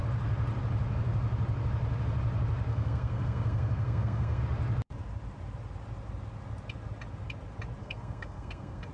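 Steady low engine and road drone of a semi truck heard inside the cab, which cuts off abruptly about halfway through to a quieter drone. In the second part the turn signal clicks steadily, about three ticks a second.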